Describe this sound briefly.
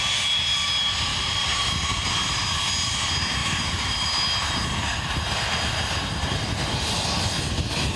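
HondaJet HA-420's two GE Honda HF120 turbofans running at taxi power: a steady whine of several high held tones that drift slightly in pitch, growing louder as the jet comes closer. Underneath is a low rumble of wind on the microphone.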